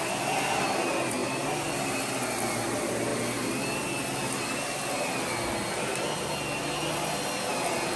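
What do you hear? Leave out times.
Miele vacuum cleaner running continuously, its motor whine wavering and rising in pitch now and then.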